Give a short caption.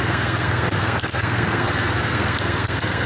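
Steady low rumble of background noise.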